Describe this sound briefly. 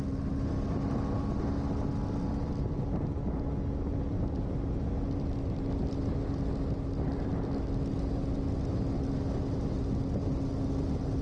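Motorcycle cruising at a steady highway speed: the engine holds one steady pitch under a heavy rush of wind over the microphone.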